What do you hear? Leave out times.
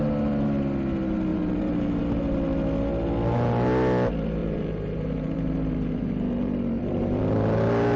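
Onboard sound of a Ducati Panigale V4 R's V4 engine at full race pace, revs sweeping up and falling away again and again through the corners.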